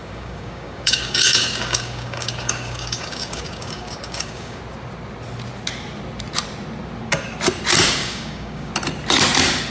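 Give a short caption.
Metal clinks as fasteners and the aluminium liquid chamber are handled.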